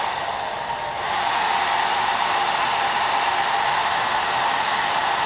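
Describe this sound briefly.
Hand-held hair dryer running steadily, its airflow rush carrying a constant motor whine, as it dries the glued napkin image of a decoupage piece.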